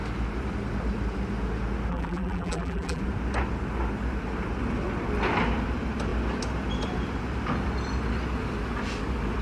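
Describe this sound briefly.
Diesel engines of dump trucks and an excavator running steadily with a low drone.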